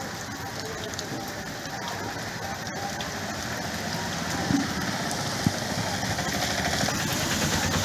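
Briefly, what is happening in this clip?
Steady rain falling on a waterlogged street.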